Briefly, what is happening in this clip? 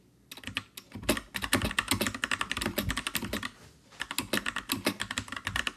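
Typing on the Freewrite 3rd-generation smart typewriter's mechanical keyboard, Kailh Box Brown switches under OEM-profile keycaps: fast runs of key clacks broken by a few short pauses.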